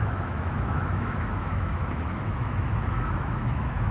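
Steady low rumble of distant road traffic.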